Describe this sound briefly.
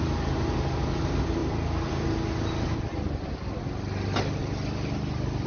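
Street traffic.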